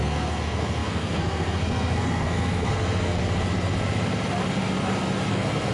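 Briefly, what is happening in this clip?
Caterpillar C13 ACERT diesel engine of a NABI 40-foot transit bus running, heard from on board.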